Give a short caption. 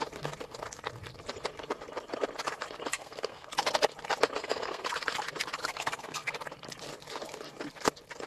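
Close-miked eating sounds: wet chewing and lip smacking, with many irregular sharp clicks and smacks.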